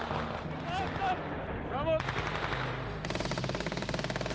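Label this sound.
gunfire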